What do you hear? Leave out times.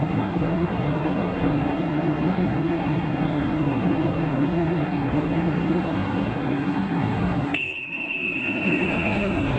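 Steady indoor velodrome ambience during a track race: a constant hum under a haze of crowd murmur and faint voices.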